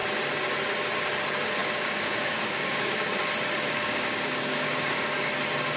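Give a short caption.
Metalworking machine running steadily, a continuous motor noise with faint steady tones.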